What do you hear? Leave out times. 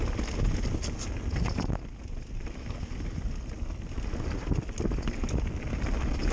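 Mountain bike riding fast down a dirt and rock trail: tyres rolling over the ground with frequent rattles and knocks from the bike over bumps, and wind rumbling on the microphone.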